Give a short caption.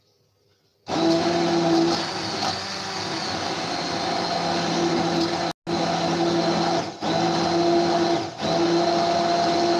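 Handheld immersion blender puréeing cooked lentil soup in a pot: a steady motor hum, switched off and on again several times with short pauses.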